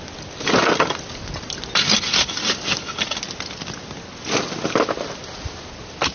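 Glowing lump charcoal being shovelled into a brick-lined fire pit: a scattering of scrapes and sharp clinks from the shovel and falling coals, with light crackling.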